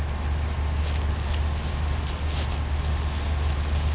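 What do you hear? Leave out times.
Steady low rumble and hiss of outdoor background noise.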